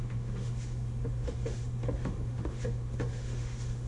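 Steady low hum with scattered light clicks and taps of pots and utensils being handled.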